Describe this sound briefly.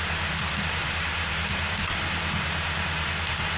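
Computer mouse clicking: light, sharp left-button clicks at irregular intervals, sometimes in quick pairs, over a steady low electrical hum.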